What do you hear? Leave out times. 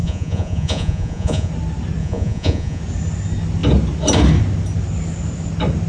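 Scattered light knocks and clicks.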